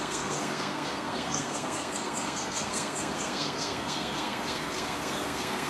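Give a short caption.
Barn swallow nestlings, about a week old, giving a rapid series of high-pitched begging chirps as a parent feeds them at the nest.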